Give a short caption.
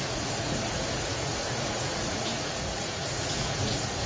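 Shower running: a steady, even hiss of water spraying down, with no breaks.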